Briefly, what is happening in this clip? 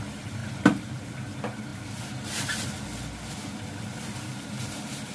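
Low steady noise of curry cooking on a lit gas stove.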